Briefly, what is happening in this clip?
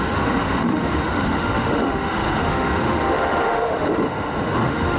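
Electric commuter train running at speed, heard from inside the carriage: a steady rumble of wheels on rail, with sharp clacks now and then as the wheels pass over rail joints.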